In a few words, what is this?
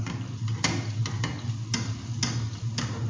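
deep frying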